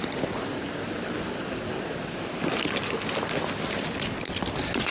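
Steady rush of a shallow creek flowing, with a few short clicks and rattles from handling the catch about three seconds in and again near the end.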